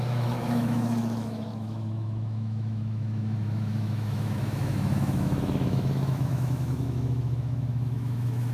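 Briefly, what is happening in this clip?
Ford hardtop cars' engines running.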